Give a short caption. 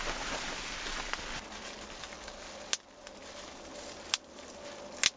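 Plastic bubble-wrap sheeting crackling in scattered sharp snaps as it is handled, over a steady hiss.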